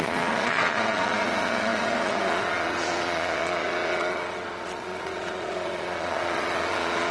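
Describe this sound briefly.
Mazda 6 2.2-litre diesel engine idling steadily.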